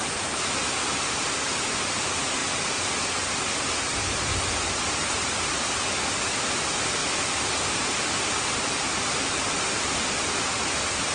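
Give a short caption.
Heavy rain falling on a tin roof, a steady dense hiss.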